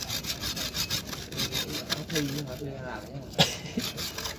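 Hand pruning saw cutting through the woody root of a hoa mua (Melastoma) bonsai stock in rapid back-and-forth rasping strokes. The strokes ease off for about a second past the halfway point, then pick up again.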